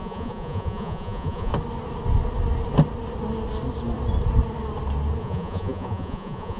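Honeybees buzzing in a steady hum around their hive, with a few sharp clicks, the loudest about halfway through.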